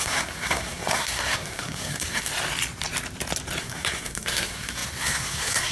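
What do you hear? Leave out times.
Diamond painting canvas and its plastic cover rustling and crinkling as it is handled and smoothed flat.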